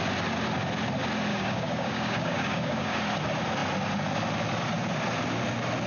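Light super stock pulling tractor's engine running flat out under the load of the sled, a loud steady rumble with its rear tyres spinning in the dirt.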